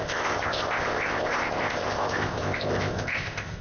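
Audience applauding: many hands clapping at once, dying down near the end.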